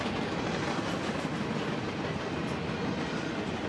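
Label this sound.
freight train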